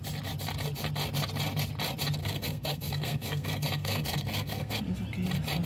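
Quick rasping rubbing strokes, several a second, as a gloved hand rubs and works the rubber coolant hose at the plastic water-neck connector. The rubbing stops about five seconds in. A low steady hum runs underneath.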